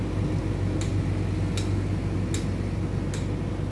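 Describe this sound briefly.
Large engine of the well-drilling machinery running steadily.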